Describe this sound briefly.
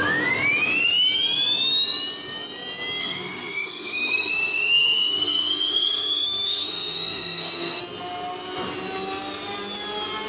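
CNC router's automatic-tool-change spindle spinning up.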